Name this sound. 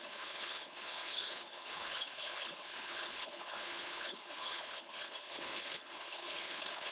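wood lathe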